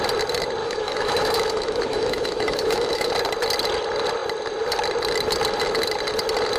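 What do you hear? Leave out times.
Heavy rain falling on the nest camera and its microphone: a dense, steady crackle of drops, with a steady hum underneath.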